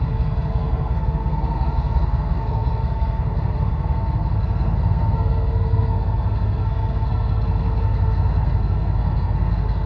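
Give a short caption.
Pakistan Railways GMCU-15 diesel-electric locomotive's engine idling steadily, with a fine even throb and a steady whine over it, while the locomotive is turned on a turntable.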